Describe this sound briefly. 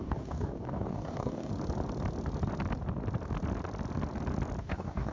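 Noise of a moving vehicle on the road, a dense rumble with wind buffeting the microphone.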